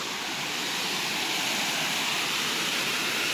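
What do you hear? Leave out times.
Small waterfall pouring into a rocky pool.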